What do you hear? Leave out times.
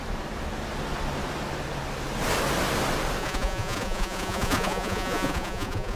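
Ocean surf.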